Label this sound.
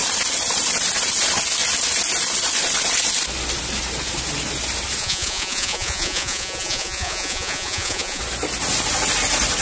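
waterfall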